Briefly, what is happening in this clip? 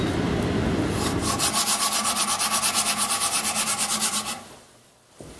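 Steel round-knife blade being hand-sanded with wet abrasive paper: fast, even back-and-forth rubbing strokes.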